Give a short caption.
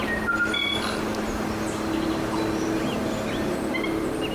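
Wild birds calling in the bush.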